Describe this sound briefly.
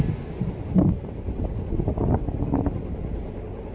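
Small rustles and knocks from cloth and thread being handled during hand-sewing of a trouser seam, over a steady low rumble.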